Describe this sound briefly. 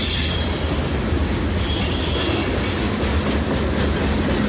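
Freight cars of a long mixed manifest train rolling past on the rails: a steady low rumble of wheels on track.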